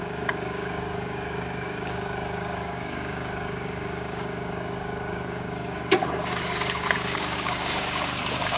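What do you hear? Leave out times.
An engine runs steadily throughout.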